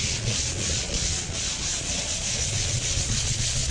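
220-grit sandpaper on a hand-held sanding pad rubbed back and forth in quick, even strokes over a gessoed stretched canvas, scuffing off the factory primer to smooth the surface.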